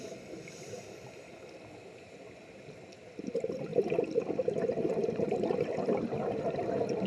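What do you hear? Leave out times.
Scuba diver's breathing through a regulator, heard underwater: four long bouts of bubbling exhaust as breath is let out, with quieter spells between them that carry a thin hiss of inhalation.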